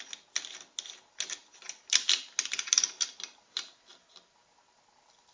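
Irregular small metallic clicks and taps as a bolt is handled and seated in a slotted aluminium collet inside a lathe's three-jaw chuck, stopping about four seconds in.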